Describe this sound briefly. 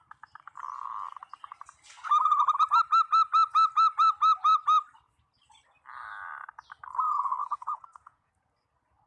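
Zebra dove (perkutut) singing.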